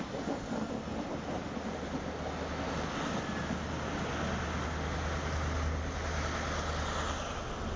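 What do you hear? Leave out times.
InterCity 125 high-speed train rolling past along the platform: steady wheel rumble and clatter over the rail joints.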